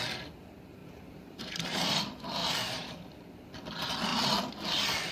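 Rubbing and scraping noises from handling: about five short strokes, one right at the start and then two pairs, about 1.5 and 4.2 seconds in.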